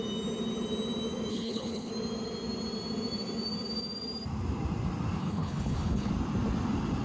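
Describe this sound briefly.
Twin model jet turbines of a radio-controlled A-10 running, their high whine slowly rising in pitch.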